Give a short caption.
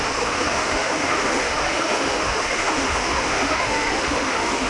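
Long-arm industrial sewing machine running and stitching, a steady even whir with no pauses.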